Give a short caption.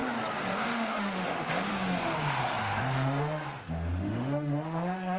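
Rally-prepared Honda Civic hatchback slowing into a hairpin, its engine note falling steadily as it brakes and changes down.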